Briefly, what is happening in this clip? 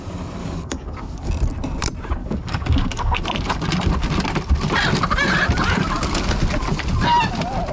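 A backyard flock of chickens clucking and squawking.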